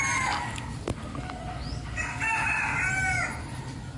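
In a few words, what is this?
rooster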